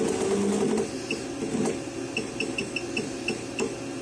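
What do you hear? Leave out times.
Short high beeps from a pattern tacker's touchscreen programmer as its arrow keys are pressed to jog the stitch point.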